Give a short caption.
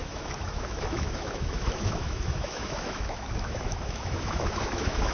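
Wind buffeting the microphone over the steady rush and splash of water along a sailing boat's hull as it moves.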